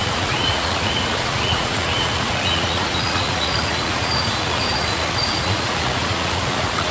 Grigno TN, Italia - Biotopo di Fontanazzo
suoni dall'area protetta dell'ansa del fiume
Grigno TN, Italy